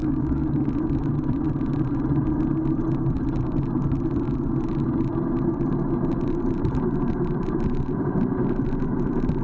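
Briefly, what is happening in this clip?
Dull, steady road noise from a fatbike rolling downhill on asphalt: its wide tyres humming on the road, mixed with wind rushing over the handlebar-mounted action camera's microphone.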